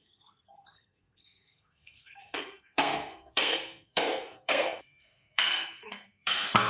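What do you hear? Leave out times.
Hard knocks on a broken coconut shell as it is struck with a knife to break it apart and free the flesh.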